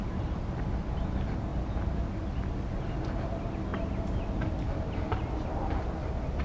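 Footsteps climbing porch steps and walking across the porch, a faint click every half second or so from about three seconds in, over a low steady rumble of camera handling.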